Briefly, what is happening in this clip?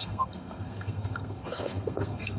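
Close-up eating sounds of saucy braised meat: wet chewing, lip-smacking and sucking, as many short irregular smacks and clicks.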